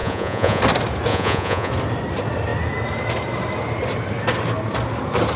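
Assembly-hall ambience in a truck cab factory: a steady low hum with scattered knocks and clacks of parts and tools, and a faint thin whine in the middle.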